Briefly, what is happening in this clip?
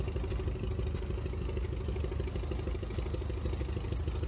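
Engine of an early Case tractor with steel wheels running steadily.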